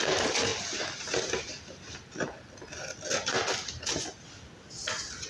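Scissors snipping through lined notebook paper, with the sheet rustling as it is held and turned. The faint snips come close together for about two seconds, then more sparsely, with a last few near the end.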